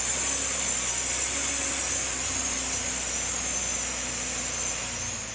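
Diesel engine of a loaded truck running steadily, with a constant high hiss laid over it.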